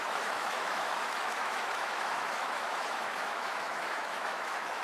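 Large audience applauding, many people clapping at once at a steady level.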